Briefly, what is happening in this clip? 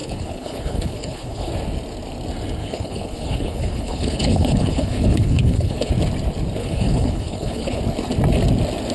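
Mountain bike rolling slowly over loose rock and dirt: a steady low rumble of tyres on the trail, with scattered sharp clicks and rattles from the bike.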